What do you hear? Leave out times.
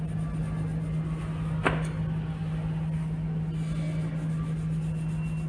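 A steady low hum.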